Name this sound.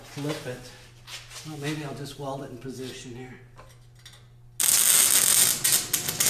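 welder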